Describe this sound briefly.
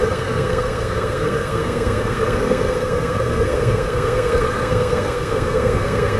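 Motorcycle riding at a steady speed.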